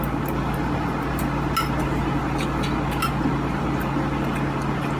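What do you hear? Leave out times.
Forks and spoons clinking lightly on dinner plates as two children eat: a few faint clicks.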